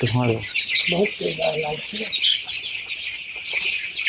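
A flock of eight-day-old chicks peeping continuously, many high-pitched cheeps overlapping.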